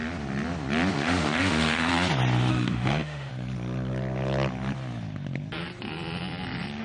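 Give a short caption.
Motocross dirt bikes revving hard and easing off on a dirt track, engine pitch climbing and dropping over and over. The sound breaks off and changes abruptly several times.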